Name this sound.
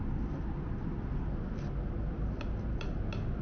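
jar lid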